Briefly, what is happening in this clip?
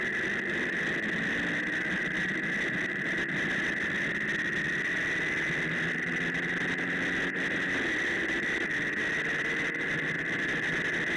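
A vehicle engine running at road speed on a wet road, its note sliding down and climbing again several times, under steady road and wind noise with a constant high whine.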